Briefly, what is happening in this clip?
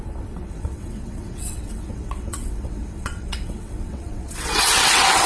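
A few faint clicks.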